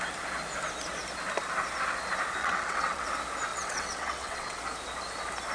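Steam-hauled train running away along the line, a steady running noise, with repeated short high-pitched chirps over it.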